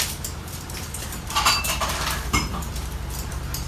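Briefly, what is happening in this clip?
Two toy poodles playing with stuffed toys: scattered light clicks and scuffles, a few briefly louder, over a steady low hum.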